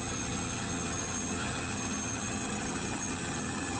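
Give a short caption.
Caterpillar D6R XL bulldozer's diesel engine running steadily.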